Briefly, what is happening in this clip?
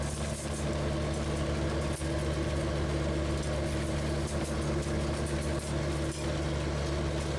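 Industrial vacuum running at a steady, loud hum while its large corrugated metal hose sucks up lava rock, with scattered clicks and rattles of stones striking the hose.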